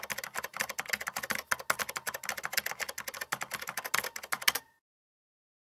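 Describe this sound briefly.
Rapid typing on a keyboard.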